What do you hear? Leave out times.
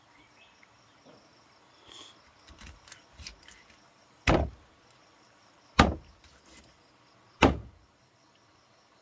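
A large knife chopping through fish on a heavy chopping block.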